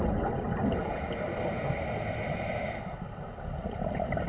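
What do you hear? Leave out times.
Scuba diving sound heard underwater through a camera's waterproof housing: a muffled, steady water rush.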